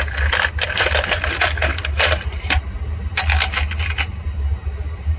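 Small plastic twist-on wire connectors (wire nuts) clattering as a hand rummages through a tray of them: a quick run of light clicks for about three seconds, then a shorter burst about half a second later.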